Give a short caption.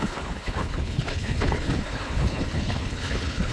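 Mountain bike riding dirt singletrack: wind buffeting the chest-mounted action camera's microphone and tyres rolling over the dirt, with frequent small clicks and rattles from the bike over bumps.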